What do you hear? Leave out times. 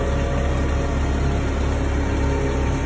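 Bucket truck's engine running steadily, a constant low hum that drives the aerial lift.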